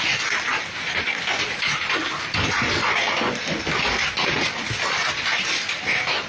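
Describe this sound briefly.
Large hailstones falling hard and hitting cars, pavement and roofs as a dense, continuous clatter of countless small impacts.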